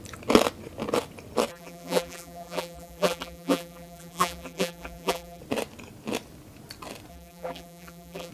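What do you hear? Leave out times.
Close-up crunching and chewing of crispy lechon kawali (deep-fried pork belly) with its crackling skin.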